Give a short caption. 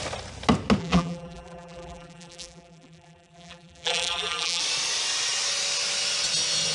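Rummaging and clattering through debris.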